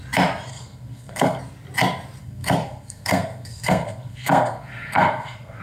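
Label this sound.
knife chopping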